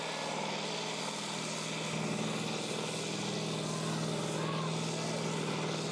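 Diesel engine of a Kirovets K-700 articulated tractor running hard under full load as it pulls a sled, a steady loud drone that grows a little louder about one and a half seconds in.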